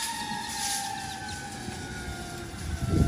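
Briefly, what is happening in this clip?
Fire engine siren wailing.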